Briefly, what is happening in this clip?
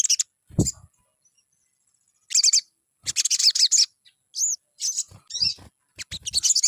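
Male olive-backed sunbird singing.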